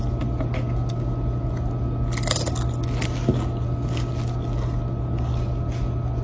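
A chip being bitten and chewed, with a few scattered crunches over a steady low hum.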